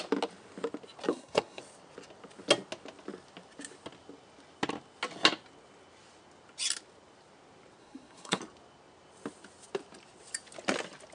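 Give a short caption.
Scattered metallic knocks, clicks and scrapes as the BMW K75's gearbox is worked loose and slid back off the engine.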